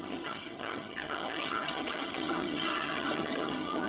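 Soft rustling and handling sounds of paper as a sheet or envelope is passed across a desk and taken in hand, over a steady hiss.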